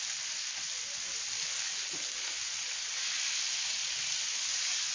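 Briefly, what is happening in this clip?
Chicken livers frying with a steady sizzle on a flat iron tawa, stirred with a wooden spatula.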